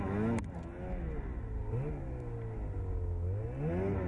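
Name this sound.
snowmobile engine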